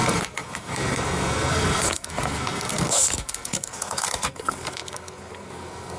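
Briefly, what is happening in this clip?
Car engine running slowly as its tyre rolls over objects on asphalt.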